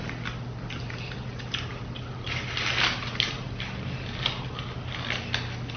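Close-miked eating sounds: chewing and handling of food, a scatter of small clicks and crinkles over a steady low hum.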